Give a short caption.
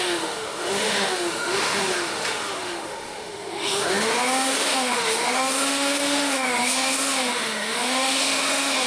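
Handheld electric blower cleaning dust out of an opened laptop.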